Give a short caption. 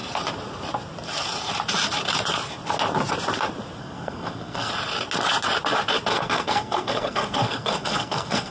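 Scissors snipping through patterned paper, with the paper rustling and crackling as it is handled between cuts, in irregular spurts.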